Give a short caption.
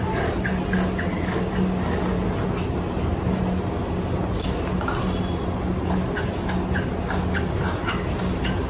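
Large tailor's shears cutting through fabric along a chalk line: repeated, irregular snips as the blades close and slide through the cloth, with a faint steady hum underneath.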